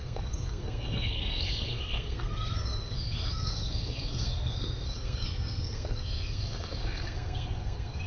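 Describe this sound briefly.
Birds chirping and calling repeatedly.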